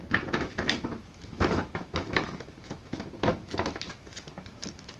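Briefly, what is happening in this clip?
Thin clear plastic packaging crinkling and rustling in irregular bursts as it is handled and folded by hand.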